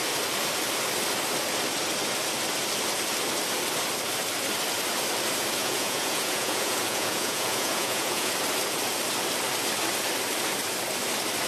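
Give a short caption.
Heavy rain pouring steadily onto a paved road and puddles: a dense, even hiss.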